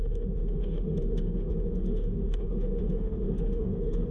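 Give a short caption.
Steady wind and road noise on a camera riding along on a road bicycle at about 40 km/h, with many small rattles and clicks from the tyres and bike on the road surface.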